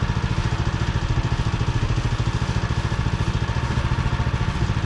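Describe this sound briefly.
Woodland Mills HM130Max band sawmill's engine running steadily under load as the band blade cuts along a log, a nice smooth cut.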